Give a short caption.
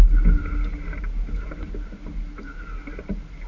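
Sailboat under way, with a steady low rumble of wind buffeting and water along the hull and a faint hum.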